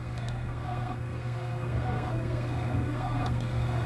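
Steady low hum of room noise with a few faint clicks, about half a second in and again near the end: a computer mouse being clicked while selecting and grouping objects.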